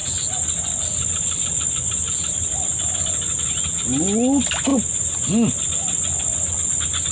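Steady high-pitched insect chorus, crickets, running throughout. About halfway through come three short rising-and-falling calls and a sharp click.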